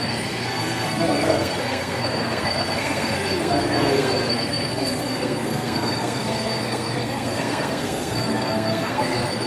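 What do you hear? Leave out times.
Shopping mall ambience: a murmur of many voices echoing in a large atrium.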